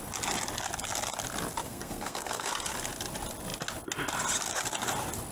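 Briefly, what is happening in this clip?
Plastic trash bags and cardboard food boxes rustling and crinkling as a reach-grabber pokes and pulls through dumpster contents, over a steady low rumble.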